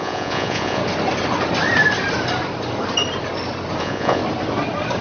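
Bumper cars running on the rink floor: a steady rumble with scattered clattering knocks, and a short high squeal about two seconds in.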